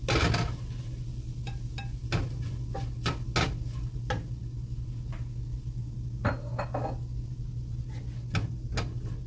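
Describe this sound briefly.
Slotted spatula knocking and scraping against a nonstick frying pan as sliced shallots, garlic and chillies are stirred: a dozen or so scattered sharp clacks, irregularly spaced, over a steady low hum.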